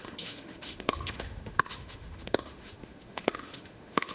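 Pickleball rally: sharp pops of paddles striking a hollow plastic pickleball, about seven hits spaced roughly every half to one second.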